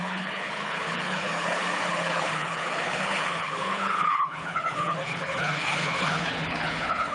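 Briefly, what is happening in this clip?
Muscle-car engines revving hard and repeatedly during burnouts, the pitch rising and falling over the steady screech and hiss of spinning rear tyres on asphalt. Several cars take their turn in succession, with abrupt changes where one burnout gives way to the next.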